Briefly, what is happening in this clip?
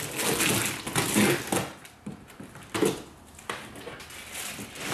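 A large cardboard shipping box and the plastic-wrapped metal parts of a folding bistro set being handled while unpacking.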